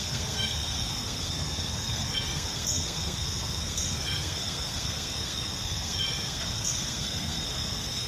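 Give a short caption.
Steady dawn chorus of crickets and other insects, a continuous high trill, over a low steady rumble.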